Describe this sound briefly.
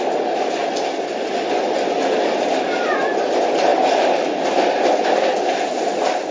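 Many homemade cup friction drums at once: plastic cups with a string through the bottom, the string pulled through damp paper so the cup rasps and creaks. The result is a dense, continuous rasping din from the whole class playing together.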